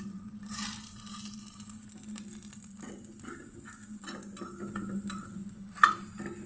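Pumpkin-flower fritters sizzling in a little oil in a frying pan while a metal spatula scrapes and turns them. A sharp clink of the spatula against the pan about five and a half seconds in, and a smaller one a second later.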